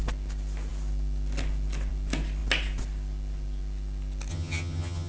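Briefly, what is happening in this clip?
Scissors snipping through red amaranth stems while the leafy stalks are handled.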